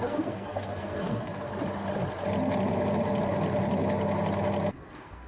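Electric sewing machine running steadily as fabric is fed through, getting louder about two seconds in, then stopping abruptly about four and a half seconds in, leaving only a faint low hum.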